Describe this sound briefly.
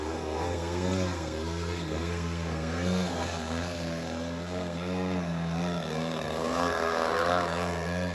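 Engine of a radio-controlled aerobatic model airplane in flight, its pitch rising and falling repeatedly as it throttles through manoeuvres.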